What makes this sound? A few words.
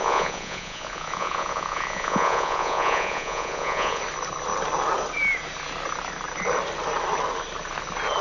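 RC truck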